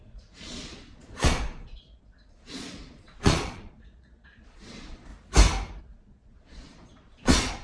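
A man breathing rhythmically through a qigong breathing exercise: a soft in-breath followed by a short, forceful out-breath, repeated four times about every two seconds.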